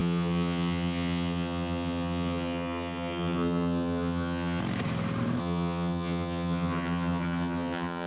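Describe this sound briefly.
Adventure motorcycle engine running on a steep, loose off-road trail.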